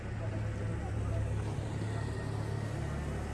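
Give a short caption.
A car engine running with a steady low hum as an SUV drives off along the street.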